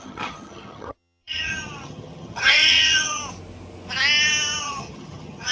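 Seal-point Siamese cat meowing four times: long, drawn-out calls about a second apart, the first softer and the next three loud.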